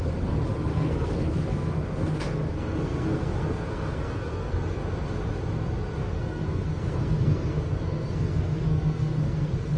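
Adtranz GT6M low-floor tram standing at a stop, its on-board equipment giving a steady low hum, heard muffled. A light click sounds about two seconds in.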